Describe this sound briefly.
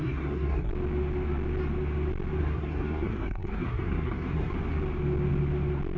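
Cummins ISBe four-cylinder diesel of an Agrale MT12.0 LE midibus running under way, heard on board with its radiator fan engaged. That fan is typical of these Cummins engines, which tended to run hot.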